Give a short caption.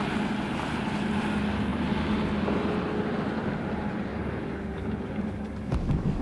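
A truck engine running steadily, with a few loud bangs of gunfire over it.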